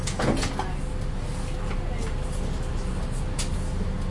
Hampton Rd, South Fremantle WA, Australia - Bus To Fremantle
Taking a bus to Fremantle. The bus model was a Mercedes-Benz O405NH. Recorded on a Zoom h2n, MS mode.
1 November